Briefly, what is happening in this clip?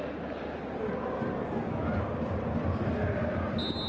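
Stadium crowd noise: a steady low hum of many fans in the stands.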